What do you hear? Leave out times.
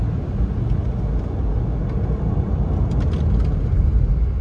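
Inside the cabin of a C8 Corvette driving slowly on a slushy, snow-covered road: a steady low rumble of the engine and tyres.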